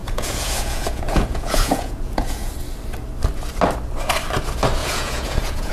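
Cardboard packaging being handled: a cardboard box sliding out of its paper sleeve, then its hinged lid flipped open, with scuffing, sliding and several sharp taps of card.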